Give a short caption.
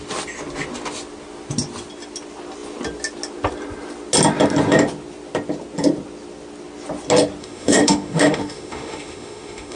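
Pliers and an adjustable wrench clicking, knocking and scraping on a metal shutoff valve as it is tightened onto a copper water line, in irregular clusters of sharp clicks over a steady low hum.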